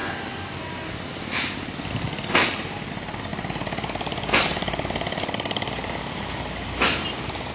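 Truck engines running among road traffic, with a fast rattling pulse, broken by four sharp knocks: at about one, two, four and six and a half seconds in.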